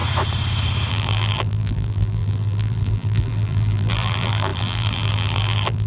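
Brush wildfire burning, with scattered sharp crackles over a steady low rumble. Twice a hissing rush starts abruptly and cuts off about two seconds later.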